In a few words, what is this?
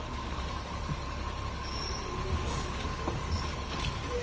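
garbage truck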